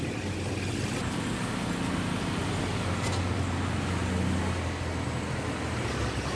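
Steady low engine rumble of street traffic.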